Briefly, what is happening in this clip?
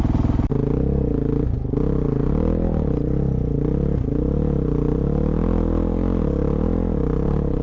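Dirt bike engine heard close up from the rider's own bike, revving up and down over and over as the throttle is worked climbing over rocks and ledges.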